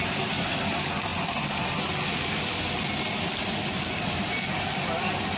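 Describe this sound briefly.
Two ribeye steaks sizzling in a hot frying pan on a gas stove, searing with butter in the pan, over a steady low hum.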